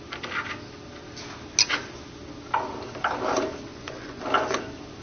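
Light metallic clicks and taps from handling a small steel sleeve and a hex key on the lathe, with one sharp click about one and a half seconds in and softer rattling handling sounds after it.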